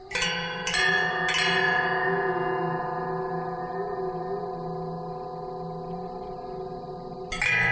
Sound effects > Other
waterphone tapping Jan172026
One minute of tapping sounds on the Waterphone. The Standard model, (e.g. not the "Whaler") built and signed in Hawaii by the patent-holder Richard A. Waters, the year 2000. Patent no. 3896696 Recording with standard mics on the Zoom H6.
waterphone, ambient, percussion